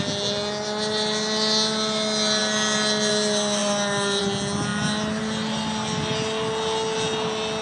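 Great Planes Revolver 59-inch RC aerobatic airplane flying high overhead: its engine and propeller give a steady, distant drone that wavers slightly in pitch.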